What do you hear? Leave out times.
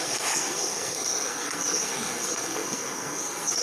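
Insects droning steadily at a high pitch.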